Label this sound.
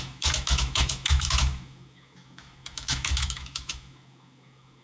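keyboard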